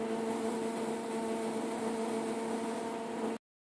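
Steady mechanical hum with several held tones over a hiss from a powered-up Hitachi Seiki HPV 23 CNC lathe standing idle, its spindle not turning. The hum cuts off abruptly about three and a half seconds in.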